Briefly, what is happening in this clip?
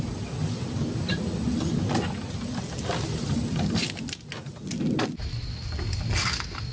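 Indistinct voices over a steady low outdoor rumble.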